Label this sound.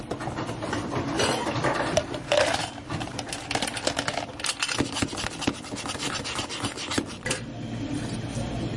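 ice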